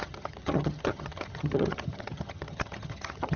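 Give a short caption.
Water splashing and dripping as a person wades waist-deep beside a plastic boat: an irregular patter of drops and small splashes.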